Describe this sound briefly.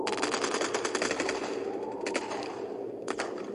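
War-film gunfire.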